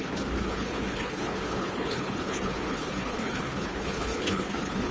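Steady low hum with a faint hiss, and a few faint short clicks scattered through it.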